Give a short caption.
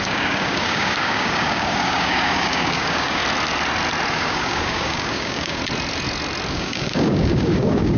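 Bicycle rolling along an asphalt road: steady tyre and wind noise with a few light clicks and rattles from the bike.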